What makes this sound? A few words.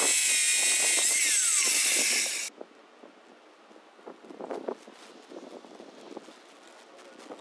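cut-off saw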